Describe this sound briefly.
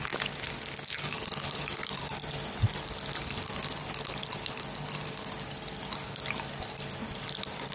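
A crunchy snack being bitten and chewed close to the microphone.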